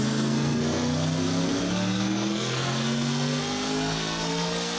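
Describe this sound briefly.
Twin-turbo, resleeved 427 LS V8 of a C5 Corvette at full throttle on a chassis dyno, run at up to 23 psi of boost.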